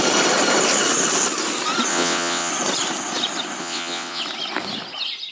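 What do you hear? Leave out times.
Radio-controlled truck's motor whining at full throttle, with its tyres on gravel.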